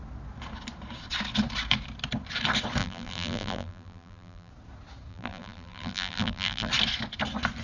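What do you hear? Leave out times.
Pages of a thick photobook being turned by hand: paper sliding and rustling against paper.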